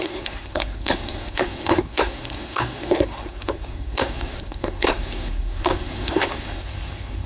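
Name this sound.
slime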